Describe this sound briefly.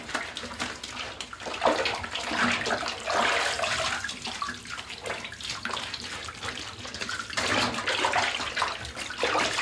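Bath water sloshing and splashing as a person moves in a filled bathtub.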